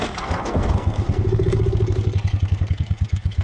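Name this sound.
motorcycle engine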